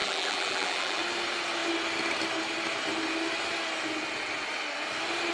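Electric hand mixer running steadily with a slightly wavering hum, its beaters whisking egg yolks and sugar in a glass bowl.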